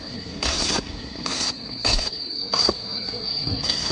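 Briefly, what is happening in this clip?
Stick-welding arc on rebar, struck in short repeated bursts.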